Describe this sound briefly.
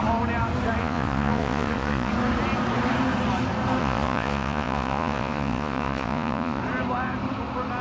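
A field of street stock race cars running laps on a dirt speedway oval, several engines revving and easing as the cars pass.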